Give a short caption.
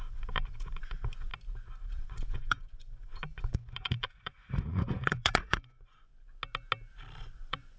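Rubbing and knocking noise from a GoPro carried in a dog's mouth on a chew toy.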